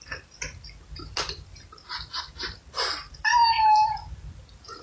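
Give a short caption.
Cats crunching dry kibble: a run of short, sharp crunches and clicks.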